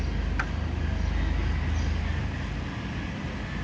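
Steady low outdoor rumble with a faint hiss above it, and one brief high sound about half a second in.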